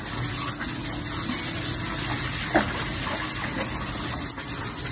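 Garden hose jet spraying steadily into a shallow paddling pool as a dog bites and splashes at the stream, a continuous loud hiss of water.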